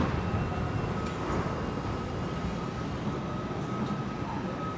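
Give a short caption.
Car assembly plant ambience heard from a moving electric tour cart.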